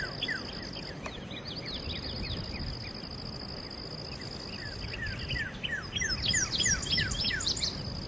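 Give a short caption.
Insects calling steadily.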